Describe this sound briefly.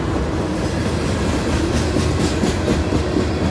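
Freight train's tank cars and covered hopper cars rolling past, a steady rumble with the wheels clicking over the rail joints.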